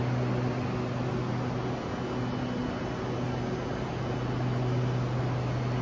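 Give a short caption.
SRT Red Line electric commuter train moving along the platform: a loud, steady low hum over a broad rushing noise, with no rise or fall in pitch.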